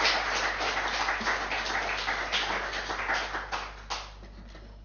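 A small audience clapping. The applause thins out to a few last claps and stops about four seconds in.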